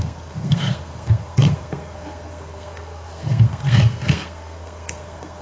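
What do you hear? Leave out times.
K'nex plastic rods and connectors clicking and snapping together as they are handled and fitted, in irregular clusters of quiet clicks with pauses between them.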